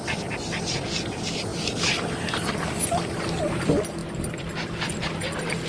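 Small scruffy terrier panting in quick irregular breaths, with a few short whines about halfway through, eager to get into the water.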